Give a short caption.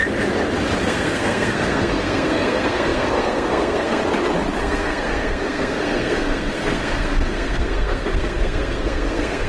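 A heavy freight train's two EMD SD40-2 diesel locomotives sound a multi-note air horn and work hard as they pass.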